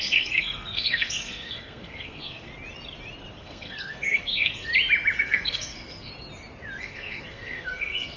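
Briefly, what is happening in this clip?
A chorus of small birds chirping and singing together: overlapping twitters, quick trills and short rising and falling calls, with no break.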